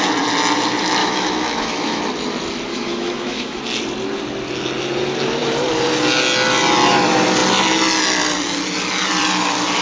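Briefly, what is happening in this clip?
A pack of open-wheel modified race cars running flat out around a short oval track.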